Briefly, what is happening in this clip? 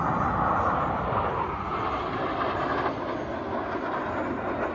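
Roar of Blue Angels F/A-18 Super Hornet jets flying past.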